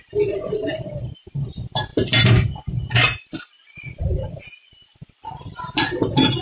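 Kitchen utensils clinking against dishes as food colour is added bit by bit, with a few sharp clinks about two and a half seconds in and again near the end, and soft handling sounds between.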